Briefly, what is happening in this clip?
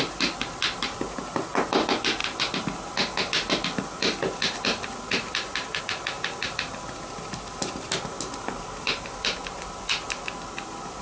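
Versamark ink pad dabbed repeatedly onto a clear stamp mounted on an acrylic block.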